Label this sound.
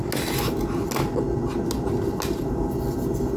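pocketknife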